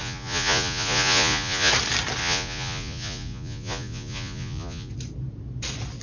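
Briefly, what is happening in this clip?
Thin plastic shrink wrap crinkling and tearing as it is peeled off and crumpled from a Blu-ray case.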